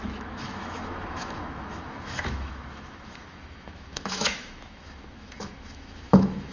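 Kittens moving about on a cloth sheet: soft rustling and claw scratching on the cloth and plastic, with a few light clicks, a brief crackle past the middle and a sharper knock near the end.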